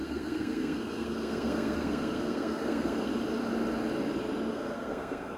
Sound effects > Vehicles
A tram passing by in Tampere, Finland. Recorded with OnePlus Nord 4.